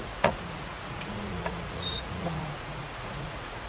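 Whip-finish tool and thread worked at the fly-tying vise: one sharp click about half a second in, then a few faint ticks over quiet room tone.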